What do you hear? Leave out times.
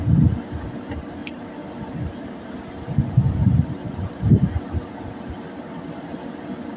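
Steady drone of a ship's engines and machinery, with irregular low rumbling gusts over it.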